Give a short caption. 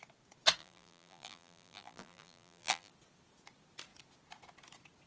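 Small screwdriver prying and scraping at the plastic underside and feet of a Bloody A9 gaming mouse: irregular sharp plastic clicks and brief scratches, a few clicks much louder than the rest.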